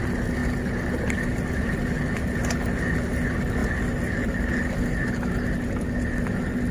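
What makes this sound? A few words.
engine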